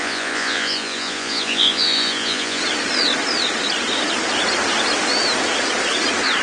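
Outdoor ambience of several small birds chirping and singing in quick, short notes that glide up and down, over a steady rushing background.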